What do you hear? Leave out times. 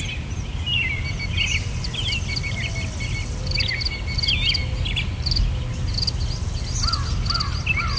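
Nature ambience of many small birds chirping with short, quick calls over a low rumbling background.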